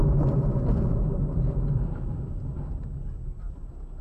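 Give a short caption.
Engine and road noise of a car driving, heard from inside the cabin through a dashcam.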